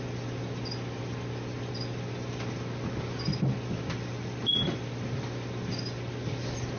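Steady low hum of reef aquarium equipment, with a faint high chirp repeating about once a second. Two short knocks, about a second apart near the middle, are the loudest sounds.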